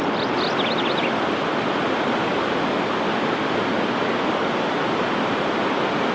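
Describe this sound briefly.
Creek water rushing, a steady even hiss of flowing current.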